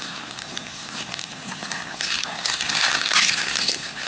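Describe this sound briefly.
Thin Bible pages rustling as they are leafed through by hand.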